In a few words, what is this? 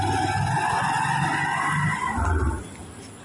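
motorcycle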